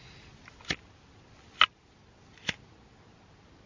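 An empty orange disposable lighter struck three times, the flint wheel clicking and sparking without a flame: the lighter is out of fuel.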